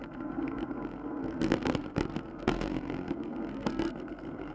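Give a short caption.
Steady road rumble and wind noise on a camera riding along with a bicycle over pavement.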